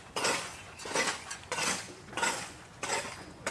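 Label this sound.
footsteps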